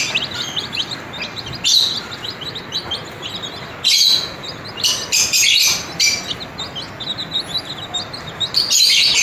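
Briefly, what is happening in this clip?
Baby chicks peeping.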